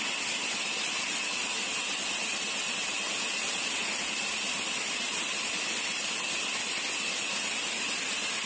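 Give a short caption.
Large band saw running and cutting a wooden cricket-bat blank as it is fed through the blade: a loud, even, unbroken noise.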